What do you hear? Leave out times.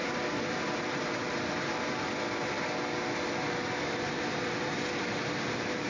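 Dual-fuel 50-ton bogie hearth forging furnace firing: a loud, steady roar of burners and combustion-air blowers, with a constant hum of several tones.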